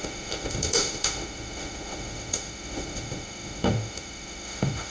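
Scattered sharp clicks and light knocks, about seven in all, as a bevel gear is fitted back into a metal version 2 airsoft gearbox shell over the anti-reversal latch.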